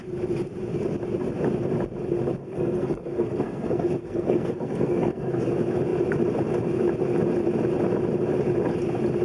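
A steady mechanical hum holding one pitch over a constant rushing noise, with scattered faint clicks.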